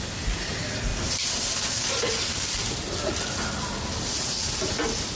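Sliced vegetables sizzling on a hot gas barbecue grill, with a few sharp clicks of metal tongs as the pieces are turned.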